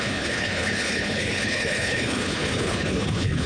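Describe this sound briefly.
Walk-behind drum floor sander with 24-grit paper grinding down warped mahogany deck boards.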